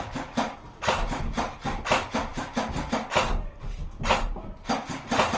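Airsoft gunfire and BB hits: an irregular string of sharp cracks, several a second.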